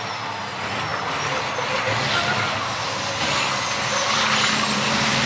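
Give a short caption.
Several racing trucks' turbodiesel engines running hard as they pass on the circuit.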